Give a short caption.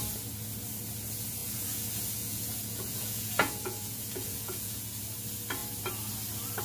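Sliced shallots and aromatics sizzling in a copper-coloured square nonstick pan, with irregular clicks and scrapes of a wooden spatula stirring them against the pan. A steady low hum runs underneath.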